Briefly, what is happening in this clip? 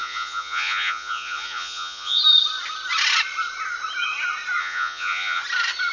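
Recorded chorus of Amazon forest birds: many overlapping chirps, whistles and calls over a steady pulsing trill.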